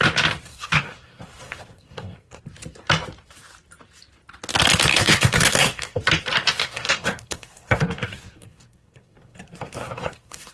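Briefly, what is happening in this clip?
Osho Zen Tarot deck being shuffled by hand: the cards click and slap against each other.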